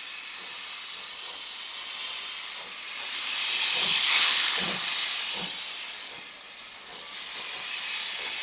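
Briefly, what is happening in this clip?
Steam locomotive 140 C 27 pulling away with its train. There is a steady hiss of escaping steam, with chuffing exhaust beats that come faster as it gathers speed. The train is loudest as the locomotive and coaches pass close by.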